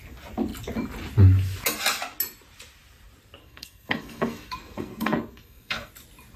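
Metal spoons and chopsticks clinking and scraping against bowls and a metal tray while two people eat, in a run of short, sharp clicks.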